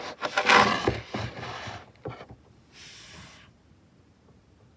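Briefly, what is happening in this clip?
Clear plastic blister pack and cardboard backing card of a Hot Wheels monster truck crinkling and scraping as it is handled and turned over, in several bouts with short pauses between them.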